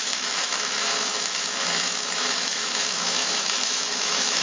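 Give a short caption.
MIG welder arc crackling steadily as a bead is run on quarter-inch steel tubing.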